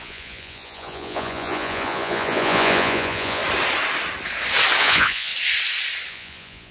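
Small waves surging up a shingle beach and washing back, swelling about one and a half to two and a half seconds in and again, loudest, about four and a half seconds in, then dying down near the end.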